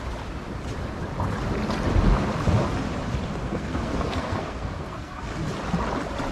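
Small waves washing onto a sandy beach, surging about two seconds in and again near the end, with wind buffeting the microphone.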